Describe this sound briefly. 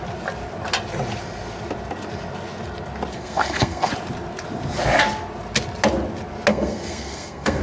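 A stuck plastic hubcap being tugged and pried at by hand on a wheel: a series of about ten sharp, irregular plastic clacks and knocks as the cap is worked but does not come off.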